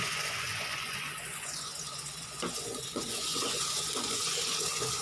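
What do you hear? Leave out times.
Potato and carrot chunks sizzling in oil in a nonstick frying pan, with a wooden spatula clacking and scraping against the pan as they are stirred and turned; many short, irregular knocks over a steady hiss.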